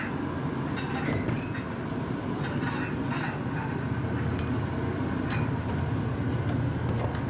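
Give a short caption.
A metal spoon clinking repeatedly against ceramic bowls as seasoning is spooned into a row of bowls, over a steady low rumble.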